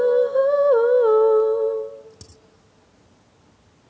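A young woman's voice holding a long wordless sung note, wavering slightly in pitch, that stops about halfway through; after it, a brief soft noise and faint room sound.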